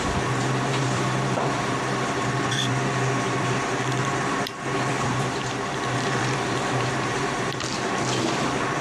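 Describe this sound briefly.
Steady mechanical hum of a room appliance.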